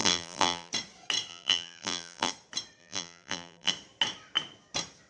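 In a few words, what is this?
mortar and pestle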